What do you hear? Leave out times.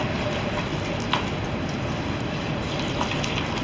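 A spoon stirring a thick paste of coconut oil and honey in a small stainless steel bowl: faint soft scraping with irregular light clicks of the spoon against the metal.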